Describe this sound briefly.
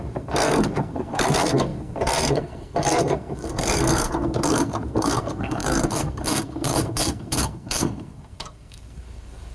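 Hand ratchet with an extension and socket clicking in quick runs as the bolts holding a GE washer transmission to the tub bottom are unscrewed.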